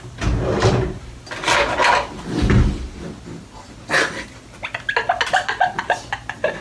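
Several dull thumps and knocks of a bed frame giving way as someone sits on it, the heaviest about three seconds in. A burst of quick laughter follows near the end.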